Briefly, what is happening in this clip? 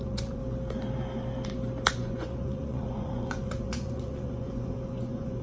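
Sharp cracks and snaps of a cooked king crab leg's shell being broken apart and peeled by hand: a handful of scattered clicks.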